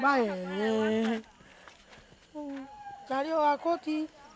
Malobbi, Suriname - women from Mailobbi walking to their fields
women from Mailobbi walking to their fields
Sipaliwini, Suriname, 8 May 2000, ~21:00